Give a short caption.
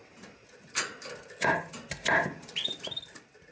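Kitchen knife chopping on a wooden cutting board, slicing produce into thin strips.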